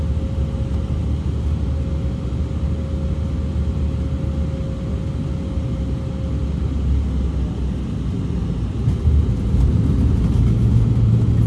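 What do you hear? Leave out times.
Cabin noise of an Embraer 190-E2 with Pratt & Whitney PW1900G geared turbofans on short final.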